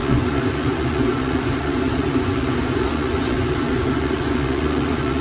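A 1,000-watt room air conditioner running, a steady low hum with fan noise and no change.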